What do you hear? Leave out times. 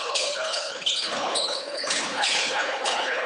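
A basketball dribbling and bouncing on a gym's hardwood floor during play, among the shouts and chatter of players and spectators in a reverberant gym.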